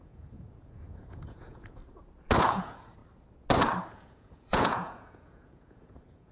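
Three shotgun shots about a second apart, each a sharp crack with a short echoing tail, fired at flushing ducks.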